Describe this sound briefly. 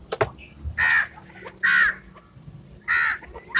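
Chukar partridges calling.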